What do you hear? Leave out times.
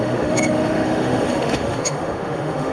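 Nissan R35 GT-R's twin-turbo V6 running through the cabin on a downhill run, its engine note holding steady between pitch steps up and down as speed and throttle change, over steady road noise.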